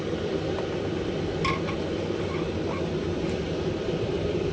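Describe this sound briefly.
Boondi frying in a large kadhai of hot oil.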